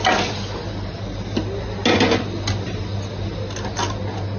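Aluminium utensils knocking and clinking against a metal cooking pot as boiled mutton is tipped in from a perforated plate. There are a few sharp clanks, the loudest about one and a half seconds in and a quick cluster near the end, over a steady low hum.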